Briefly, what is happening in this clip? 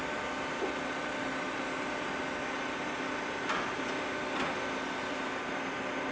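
Steady hum of powered industrial machinery, several constant tones over a noisy drone.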